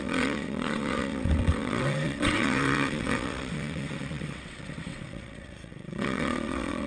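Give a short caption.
Kawasaki KX450F single-cylinder four-stroke motocross engine revving up and falling back again and again at race pace.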